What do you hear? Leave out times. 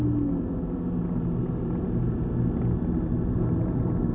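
Honda CTX700 motorcycle's 670 cc parallel-twin engine running steadily under way.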